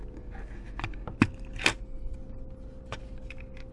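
A series of sharp plastic clicks and ticks as the circuit board is lifted out of a cheap optical mouse's plastic shell. The loudest click comes about two seconds in.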